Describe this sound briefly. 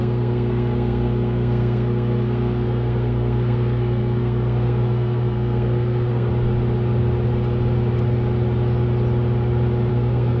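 Microwave oven running on high power from a van's inverter, a steady electrical hum that starts abruptly with a short beep and holds unchanged: the oven is working normally on inverter power.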